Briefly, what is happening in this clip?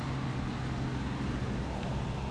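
Strong wind rushing over the microphone of a moving bicycle's camera.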